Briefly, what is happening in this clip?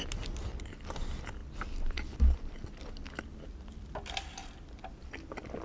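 Close-miked biting and chewing of a squid burger, with soft crunches and wet mouth sounds.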